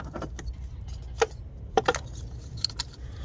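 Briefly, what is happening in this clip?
Nissan Sentra ignition coils being pushed back down onto the spark plugs: scattered plastic clicks and knocks at irregular intervals, over a steady low rumble.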